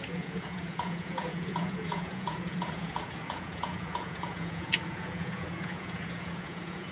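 Evenly spaced clicking, about three clicks a second for some four seconds, from a hand tool working at the Suzuki Cultus's starter motor, then one sharp knock about four and a half seconds in. A steady low hum runs underneath.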